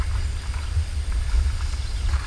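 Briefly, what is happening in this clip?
Whitewater rushing through a river rapid, heard from a kayak as a steady hiss of moving water, with a few sharp knocks and splashes of the paddle.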